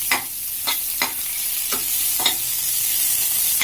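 Sliced onions sizzling in hot mustard oil in a steel kadhai, with a perforated steel spatula scraping against the pan about six times as they are stirred.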